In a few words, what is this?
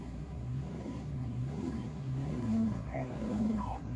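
car engine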